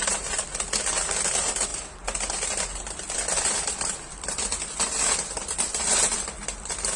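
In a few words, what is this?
cat litter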